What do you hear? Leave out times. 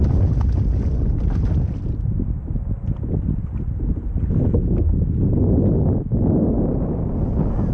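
Steady, loud wind buffeting the camera microphone.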